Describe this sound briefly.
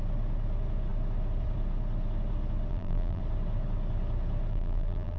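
Caterpillar C13 inline-six diesel of a Kenworth T800 dump truck running steadily while its PTO-driven hydraulic hoist tips the dump bed up. It is a low, even engine hum with no change in speed.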